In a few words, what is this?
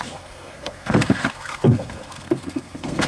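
boat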